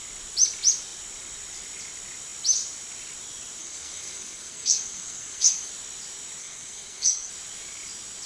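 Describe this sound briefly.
Outdoor ambience: a steady, high-pitched insect drone.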